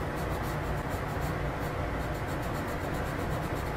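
Coloured pencil scratching faintly on paper in quick, repeated short strokes, laying down dark shading with heavy pressure.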